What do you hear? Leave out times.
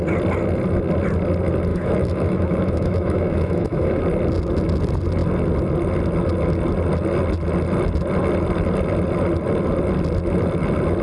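Wind noise from riding a road bike, rushing over an action camera's microphone as a loud, steady rumble.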